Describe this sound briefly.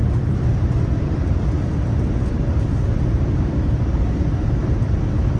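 Steady low rumble of a Boeing 787-9 airliner in flight, heard from on board: engine and airflow noise, even throughout with no changes.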